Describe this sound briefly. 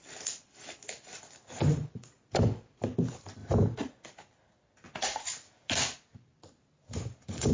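Pink slime squished and pressed by hand into a small plastic flip container, giving irregular sticky squelches and small pops, some of them fart-like.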